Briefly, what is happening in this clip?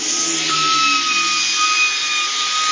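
Compact trim router's motor running with a high, steady whine while its bit cuts along the edges of pine boards, the pitch sagging slightly and recovering as the bit takes wood.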